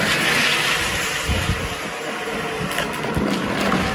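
Beneo Drift-Car 24V children's electric go-kart driving over concrete: its electric drive motors run under a steady rushing noise from the wheels rolling over the rough slabs.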